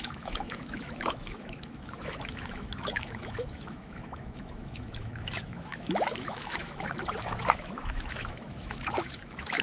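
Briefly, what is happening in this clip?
Kayak paddling on calm water: paddle blades dipping and pulling, with water dripping and trickling off the blades in many small, irregular splashes and drips.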